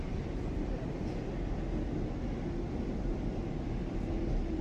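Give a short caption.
Inside a Rusich (81-740/741) articulated metro carriage while the train runs between stations: steady running noise from the wheels and running gear.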